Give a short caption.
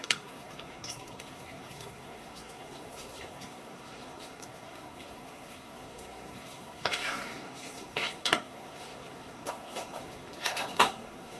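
Knife and hands working bigfin reef squid tentacles on a wooden cutting board.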